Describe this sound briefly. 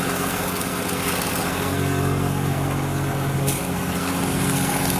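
Stick arc welding: a welding machine runs with a steady hum that shifts in pitch and strength several times, under the hiss and crackle of the arc.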